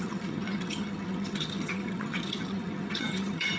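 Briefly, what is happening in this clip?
Metal fork clinking and scraping against a plate while eating, a scattered handful of sharp clicks, over a steady low hum.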